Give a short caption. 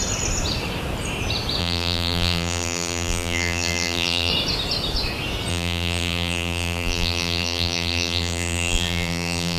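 Outdoor wildlife chorus.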